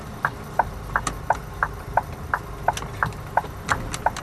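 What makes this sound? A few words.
turn signal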